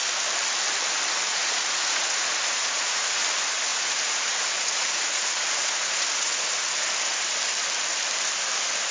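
Low-flow waterfall: thin streams of water falling and splashing down a porous tufa limestone cliff, making a steady rain-like hiss.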